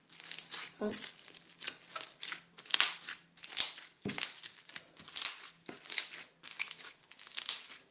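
Black floam slime with foam beads being squished and kneaded by hand, giving a run of sticky crackles and pops, irregular, a few each second.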